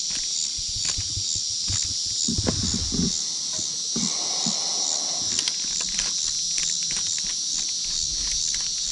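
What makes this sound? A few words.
insects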